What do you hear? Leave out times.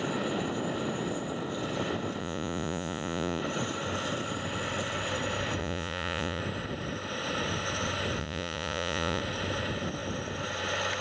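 Challenger MT865C tracked tractor's six-cylinder diesel engine running steadily under load while pulling a reversible plough through the soil.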